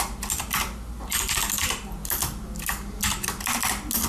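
Typing on a computer keyboard: faint, irregular runs of keystrokes with short pauses between them, as a word of code is deleted and retyped.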